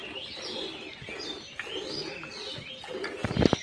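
Small birds chirping and a dove cooing over and over, with a short cluster of loud knocks about three and a half seconds in.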